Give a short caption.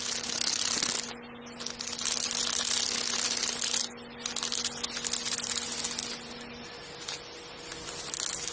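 Sandpaper rubbed by hand over a carved Japanese red oak (akagashi) shift knob.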